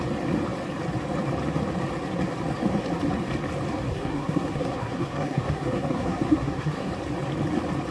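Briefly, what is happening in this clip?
Small stream spilling over rocks into a pool: a steady, unbroken rush of running water.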